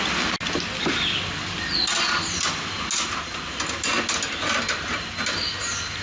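A string of short, irregular knocks, clinks and scrapes from hands-on building work, such as steel rods and tools being handled. They start about one and a half seconds in and come about a dozen times over the next few seconds.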